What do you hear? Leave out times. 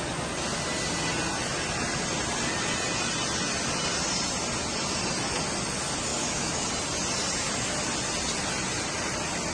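Steady hiss and hum of woodworking factory machinery running, even throughout with no distinct knocks or clicks.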